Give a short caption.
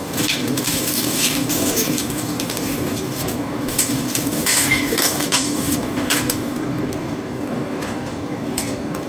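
Metal spatulas clinking and scraping on a steel teppanyaki griddle, in clusters of sharp clicks, while vegetables sizzle on the hot plate.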